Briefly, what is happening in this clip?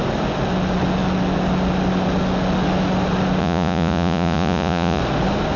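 Toyota 4A-GE 20-valve twin-cam four-cylinder engine droning steadily at highway speed, heard from inside the car over wind and road noise. Its pitch dips and climbs a little a few times as the throttle changes.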